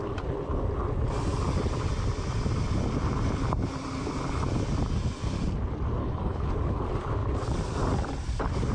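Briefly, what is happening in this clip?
Wind rushing over the microphone of a rider on a fat-tyre mountain bike rolling along a dirt trail, with a steady low rumble from the tyres and a few sharp knocks from the bike over bumps.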